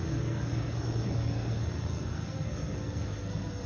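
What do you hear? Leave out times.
Cabin sound of a Volvo B12BLEA articulated bus under way: steady diesel engine and road noise with a faint whine that drifts slowly in pitch.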